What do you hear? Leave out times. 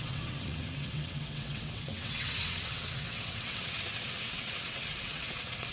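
Food sizzling in hot oil in a wok, with a metal ladle stirring and knocking against the wok and strainer.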